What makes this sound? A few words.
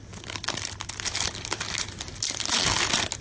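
plastic bag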